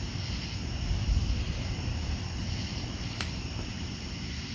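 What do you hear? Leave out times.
Distant thunder rumbling low and unevenly, swelling and fading, over crickets chirping steadily.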